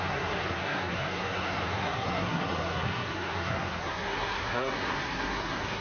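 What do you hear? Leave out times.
Car engines running as a convoy of cars moves slowly along a wet road, with people's voices over them.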